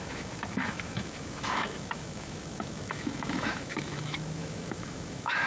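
Scattered knocks and clicks, with short scraping rushes of soil, as a tunnel is dug out from inside a mound of earth and breaks through its face; the longest scrape comes near the end.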